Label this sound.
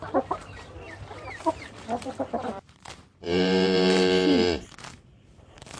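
chicken, cow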